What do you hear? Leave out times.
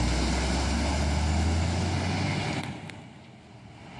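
Scania 124 420 truck with an open sidepipe exhaust pulling away.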